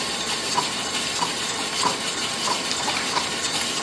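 Oiled abrasive sharpening stone stroked along a pair of speed skate blades clamped in a jig, a soft steady scraping with a faint tick about every two-thirds of a second. The stone rides under its own weight, with no pressure on it, while it raises a burr on the blades.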